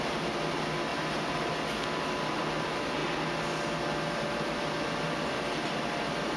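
Steady mechanical drone and hiss of a hydraulic forging press at work on a red-hot billet, heard through the glass of the operator's cabin, with no blows or impacts.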